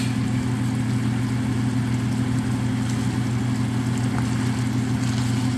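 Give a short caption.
A steady, loud low hum with a strong even pitch, typical of a kitchen exhaust fan or motor running, with a few short sharp knocks.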